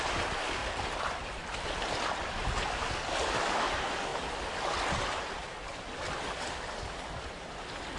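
Wind buffeting the microphone with a low rumble, over small waves washing and splashing onto a rocky shoreline in soft swells every second or two.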